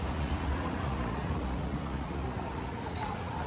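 Street ambience: traffic rumble mixed with the voices of passers-by, fading slightly over the few seconds.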